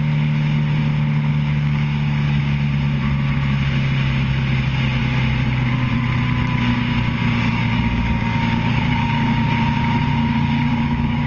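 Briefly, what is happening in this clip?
Motorcycle engine running steadily at road cruising speed, with wind rush over the bike.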